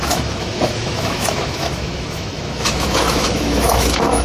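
Hands picking through loose small metal engine parts in a cardboard box: scattered light clicks and clinks, busier near the end, with one sharper click about four seconds in.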